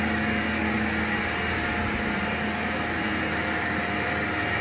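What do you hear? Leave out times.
Vacuum cleaner running steadily in slow passes, a continuous suction rush over a steady motor hum.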